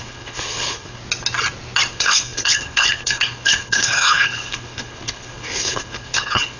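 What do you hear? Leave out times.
A metal spoon scraping and clinking against a stainless steel rice bowl.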